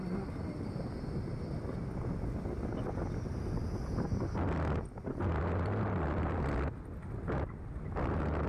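Wind rushing over the microphone of a moving motorcycle, with the steady low hum of the bike's engine underneath. The rush drops away briefly a few times past the middle.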